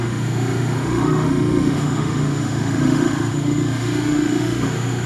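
Steady low mechanical hum, slightly wavering, with a constant high-pitched whine over it.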